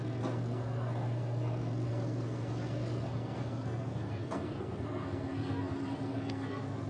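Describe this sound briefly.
Engines of a field of sport modified dirt-track race cars running in a steady drone, without sharp revving or breaks.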